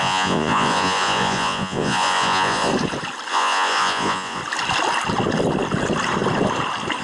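Lake water lapping and trickling at the shoreline in a steady stream of small splashes, easing briefly about halfway through.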